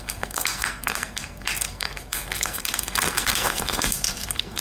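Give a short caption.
A few light handling clicks.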